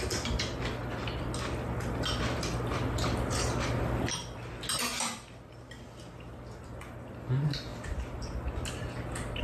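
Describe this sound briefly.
Metal spoons and chopsticks clicking and scraping against ceramic bowls as two people eat.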